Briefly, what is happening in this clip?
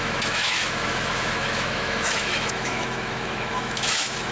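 Truck engine running steadily, with about five short scraping noises over it.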